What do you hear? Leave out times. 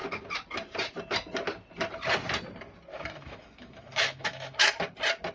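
Plastic side cover of an HP LaserJet 1020 being prised off the printer's body: a rapid, irregular run of plastic clicks, snaps and scrapes as the latches let go and the case is shifted about.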